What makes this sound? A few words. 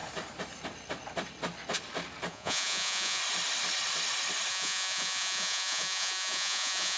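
steam engine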